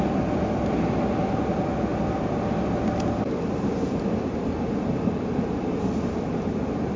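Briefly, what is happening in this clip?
Steady road and engine noise of a car driving on a highway, heard from inside the vehicle, with a low drone and a few steady tones.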